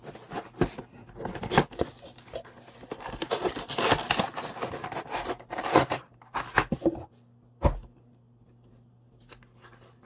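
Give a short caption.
Cardboard box and its clear plastic packaging being handled and pulled open.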